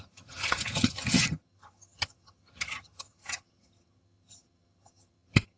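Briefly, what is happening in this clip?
Foil wrapper of a Kinder Surprise chocolate egg crinkling and tearing as it is peeled off and the chocolate shell is broken open.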